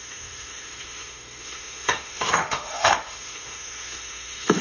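Diced onion, carrot and celery sizzling in melted butter in the stainless inner pot of an Instant Pot on sauté, a steady frying hiss. A few sharp knocks sound about two seconds in and once more near the end.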